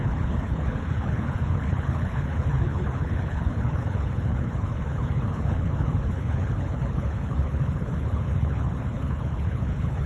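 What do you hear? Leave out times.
Steady city road traffic rumble.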